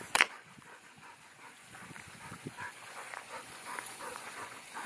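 A dog giving faint, short whines, a few a second, from about two seconds in. Two sharp knocks come right at the start.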